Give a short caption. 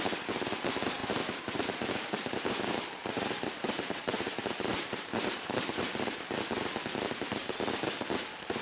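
Aerial fireworks barrage.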